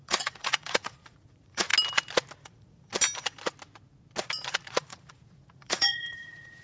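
A Crown Type 96 Junior spring-powered bolt-action airsoft rifle is fired five times in quick succession, about a second and a half apart. Each cluster is the shot, the clack of the bolt being worked to recock the spring, and the ping of a BB hitting a small steel plate. The last hit, on the stop plate, rings on for about a second.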